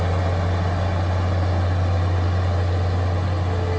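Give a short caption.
Komatsu D53A crawler bulldozer's diesel engine running steadily under load as it pushes dirt with its blade, a heavy low drone.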